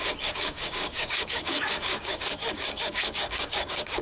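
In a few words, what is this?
pruning saw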